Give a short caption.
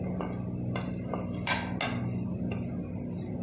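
Scattered light clinks and knocks as green chillies and coriander are dropped into a steel mixer-grinder jar.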